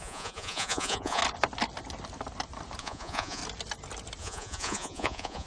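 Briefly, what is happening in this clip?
Irregular soft clicks, knocks and rustles of two box-like backpacks and their straps being handled, shuffled about and set down on grass.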